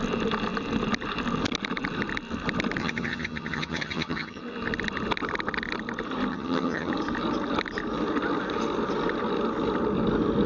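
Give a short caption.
Mountain bike ridden over a rough dirt trail, heard close up from an onboard camera: a continuous rushing and rattling noise with a few brief dips.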